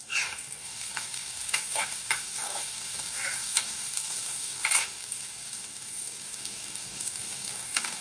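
Chopped vegetables sizzling in hot oil in a frying pan, with a steady hiss, while a steel slotted spoon stirs them and scrapes and clicks against the pan; the sharpest click comes about four and a half seconds in.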